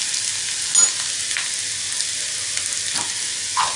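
Scrambled egg and cluster bean stir-fry sizzling steadily in a nonstick pan on a gas stove. A single sharp click about a second in and a few fainter ticks later stand out over the hiss.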